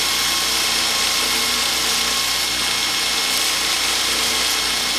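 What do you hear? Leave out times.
Electric belt grinder running, its abrasive belt over a contact wheel grinding steel mosaic Damascus tiles held against it, a steady grinding that grinds the forge scale off the steel.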